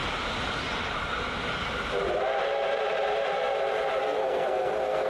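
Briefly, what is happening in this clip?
Steam locomotive R707 approaching and passing with its train of carriages.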